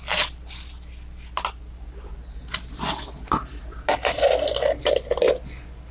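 Plastic lid handled against a plastic tub: scattered sharp clicks and scrapes, growing denser from about three seconds in as the lid is pressed onto the rim.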